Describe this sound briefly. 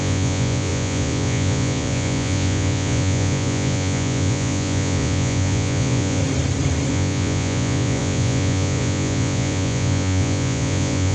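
A steady low hum with an even hiss over it, holding level without a break: running kitchen equipment near the stove.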